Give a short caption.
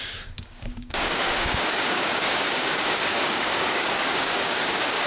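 Rushing white water of a river's rapids and small waterfall.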